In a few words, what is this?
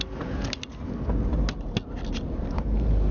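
camera handling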